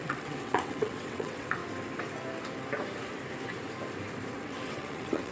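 Spatula stirring a simmering prawn curry in coconut milk in a metal pot, with a steady sizzling hiss from the hot curry and short clicks and scrapes of the spatula against the pot every second or so.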